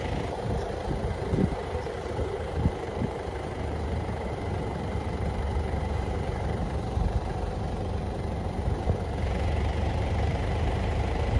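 Vehicle engine idling steadily, a low rumble with a faint steady hum, with a few short knocks, the loudest near the end.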